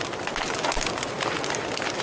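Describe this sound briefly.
Wood fire crackling faintly, with irregular small pops and snaps.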